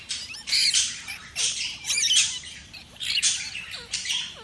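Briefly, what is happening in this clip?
Indian ringneck parakeet calling.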